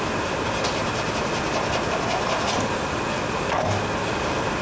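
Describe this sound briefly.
A flat paintbrush working on watercolour paper.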